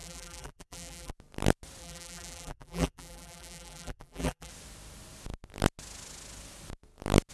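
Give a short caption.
Videotape playback noise.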